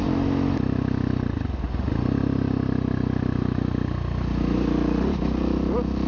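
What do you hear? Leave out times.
Husqvarna 701 Supermoto's single-cylinder four-stroke engine under way on the road. Its pitch climbs as it accelerates and drops back at each gear change.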